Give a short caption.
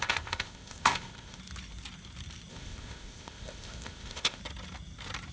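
Knife and fork carving a whole roast chicken on a wooden cutting board: scattered sharp clicks and crackles.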